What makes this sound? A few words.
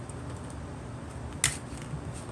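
model kit cutting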